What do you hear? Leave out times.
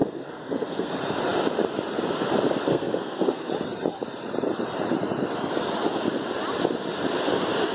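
Small waves breaking and washing up a sandy beach, a steady surf wash with wind buffeting the microphone.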